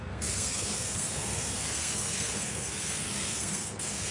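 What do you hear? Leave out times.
Gravity-feed paint spray gun hissing steadily as it sprays paint onto a car bumper, with a few brief breaks in the hiss between passes.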